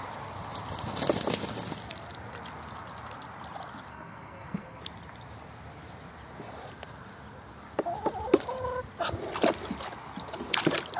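Muscovy ducks dabbling in a small plastic tub of water: faint sloshing, then a few short soft clucking calls about two thirds of the way in and louder splashing near the end.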